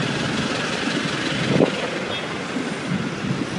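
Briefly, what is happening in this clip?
Street traffic noise: car engines running and vehicles moving past, a steady mix of motor sound.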